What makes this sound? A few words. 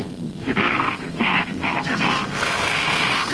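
dog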